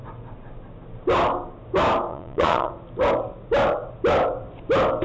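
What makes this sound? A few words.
barking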